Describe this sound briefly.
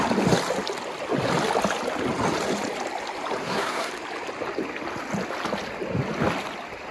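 Shallow stream flowing steadily over stones.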